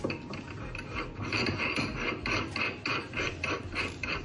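Keyed drill chuck on a pillar drill being turned by hand to open its jaws: a dry, rasping scrape that repeats about three times a second.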